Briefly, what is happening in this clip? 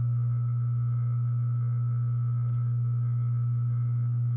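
Restored 1940s Craftsman drill press electric motor running on a bench test, a steady low hum that sounds pretty good: the motor tests good.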